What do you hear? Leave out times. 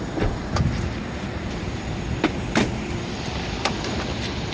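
Car doors being shut: several sharp thuds.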